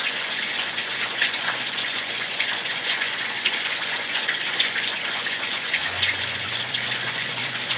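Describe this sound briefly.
Steady rainfall: an even hiss of rain with many small drop ticks and an occasional louder drip.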